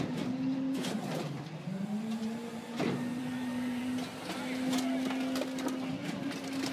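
Rear-loader garbage truck's packer crushing a car body: a steady engine-and-hydraulic drone that sags in pitch under load for a second or so around a second in, while the car's metal body gives sharp cracks and snaps as it collapses, the loudest a little past two and a half seconds in.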